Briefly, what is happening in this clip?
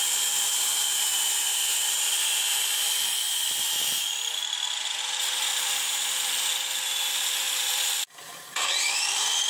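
Electric grinder working steel.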